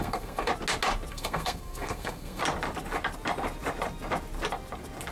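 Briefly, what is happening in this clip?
Parts of a Mainstays office chair clicking and knocking as the backrest and its ribbed post are handled and worked into place: irregular sharp clicks, a few louder knocks among them.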